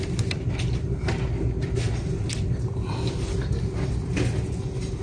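Steady store background hum with a faint constant tone above it, and scattered light clicks of small plastic makeup packages being handled.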